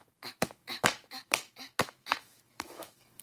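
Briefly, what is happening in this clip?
A run of quick, irregular sharp clicks and taps.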